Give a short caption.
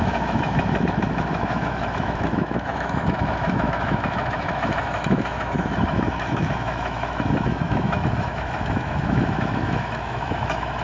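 Massey Ferguson tractor's diesel engine running steadily under load while its rear rotary tiller churns dry soil.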